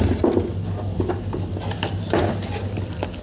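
Clear plastic parts box and small plastic component bags being handled, giving a few sharp clicks and knocks with light rustling.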